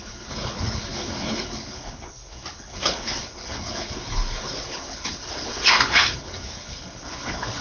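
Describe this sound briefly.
Masking tape and masking paper being peeled off a freshly epoxy-coated boat hull and gathered up: intermittent faint rustling and tearing.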